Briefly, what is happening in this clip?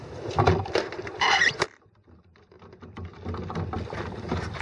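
Sculling boat being rowed.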